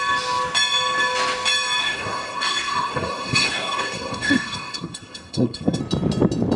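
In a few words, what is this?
railroad bell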